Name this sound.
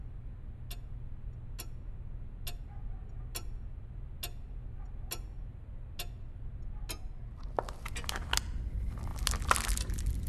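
clock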